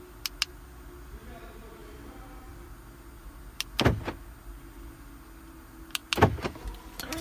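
Scattered clicks and a few knocks from handling inside a car's cabin, the loudest knock about six seconds in, over a faint low hum.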